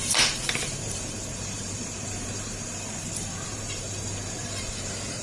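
A single sharp tap about a third of a second in, with a couple of faint ticks just after, then quiet room tone with a low steady hum.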